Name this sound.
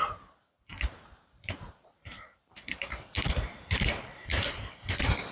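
footsteps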